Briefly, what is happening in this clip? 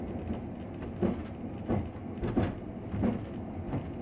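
Train running along the track, heard from inside the carriage: a steady low rumble of wheels on rail.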